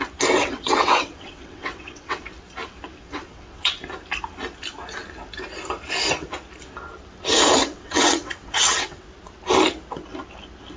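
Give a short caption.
A person eating rose maratang, noodles in a creamy, spicy broth.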